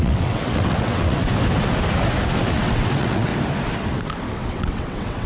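Sea waves washing, with wind buffeting the microphone, and a couple of brief clicks near the end.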